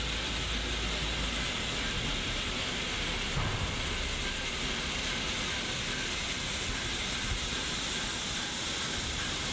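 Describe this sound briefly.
LNER A4 Pacific steam locomotive No. 4464 Bittern, standing with steam hissing steadily.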